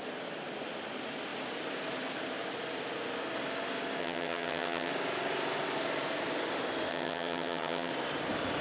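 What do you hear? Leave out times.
Four-wheel-drive engine running as the vehicle drives through a creek crossing and climbs out toward and past, with a steady rush of water and tyre noise.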